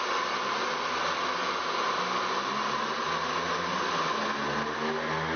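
Handheld hair dryer running steadily, a loud even rush of air.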